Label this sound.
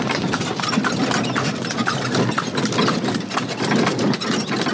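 horse hooves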